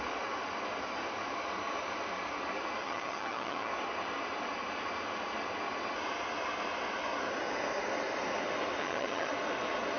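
A heater switching on with a click just after the start, then running with a steady rushing hiss as it heats the steel hot cap of a homemade Stirling engine.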